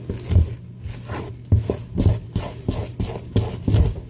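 A spoon stirring and scraping thick cake batter in a metal mixing bowl, with irregular knocks and scrapes against the bowl.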